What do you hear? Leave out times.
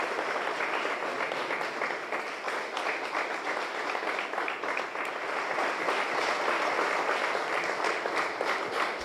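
Audience applauding: a dense, steady patter of many hands clapping.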